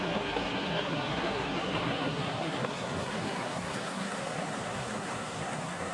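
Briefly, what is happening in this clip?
Shallow mountain stream running over stones and gravel, a steady rushing.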